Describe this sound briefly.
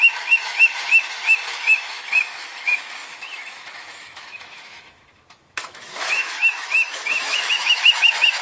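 The friction flywheel motor of a vintage 1960s Daiya 'Tiger' tin toy train whirring.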